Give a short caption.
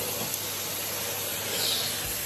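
Numatic Henry tub vacuum cleaner running steadily, a constant airy hiss over a low hum as its floor tool sucks across carpet. A few sharp knocks sound through it.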